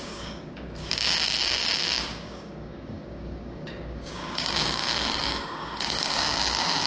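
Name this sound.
welder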